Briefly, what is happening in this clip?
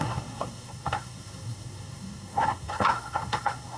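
Short metallic clicks and light knocks in a few small clusters as the rear axle is worked through the chain adjuster on a Honda CB300R's swingarm, lining the axle up with the adjuster.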